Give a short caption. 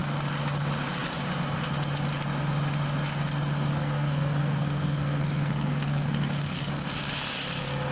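Tractor-mounted forestry mulcher with a rotor of swinging forged-steel hammers running steadily with the tractor engine, shredding conifer brush and branches: a steady hum under a dense grinding noise of wood being chewed up.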